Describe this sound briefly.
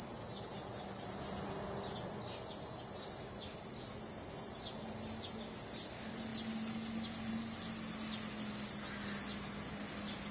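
A steady chorus of summer insects: one continuous high-pitched buzz whose pitch steps up or down a few times as the callers change.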